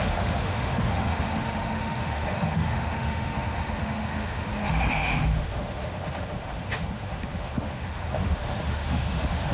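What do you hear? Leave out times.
Heavy diesel earthmoving machinery running steadily.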